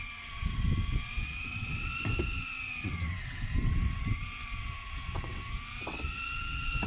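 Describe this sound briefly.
A high-pitched motor whine that slowly rises and falls in pitch, over a low rumble with scattered knocks.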